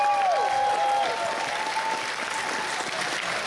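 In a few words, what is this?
audience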